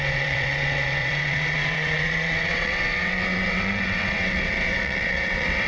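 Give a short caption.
BMW S1000XR's 999 cc inline-four engine running under load, its note rising and falling several times as the throttle opens and closes through bends, with a couple of sharp drops in revs. A steady rush of wind and road noise runs underneath.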